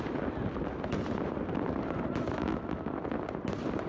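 Many fireworks and firecrackers going off at once across a neighbourhood: a dense, irregular run of bangs and crackles over a continuous rumble.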